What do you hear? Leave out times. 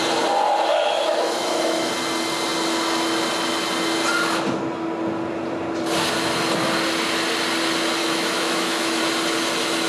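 CNC plate drilling machine's spindle cutting steel plate under coolant spray: a steady machine noise with a constant tone and hiss.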